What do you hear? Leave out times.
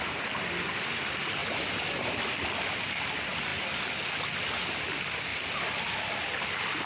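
Steady rush of water from a spray fountain column falling onto a shallow splash pool. A few short splashes from children wading come in the first moment.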